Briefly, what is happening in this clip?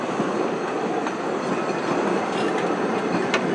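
Narrow-gauge steam locomotive pulling a train away at close range.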